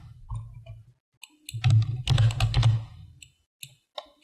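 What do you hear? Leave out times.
Typing on a computer keyboard in two runs.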